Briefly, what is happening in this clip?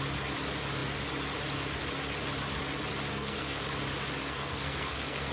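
Small waterfall cascading over rocks into a pool: a steady, even rush of falling water.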